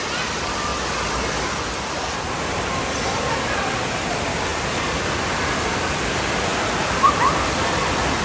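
Steady rush of running water from water-park slides and water features, with faint voices in the background and a brief distant shout about seven seconds in.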